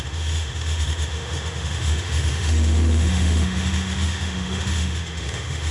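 Porsche 924 race car's four-cylinder engine under load, accelerating on track, heard from inside the cabin as a heavy low drone whose pitch rises a little near the middle.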